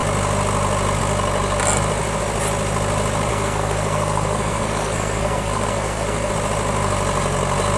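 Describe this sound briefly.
Diesel engines of a JCB backhoe loader and a farm tractor running steadily at low speed as the backhoe digs and loads soil.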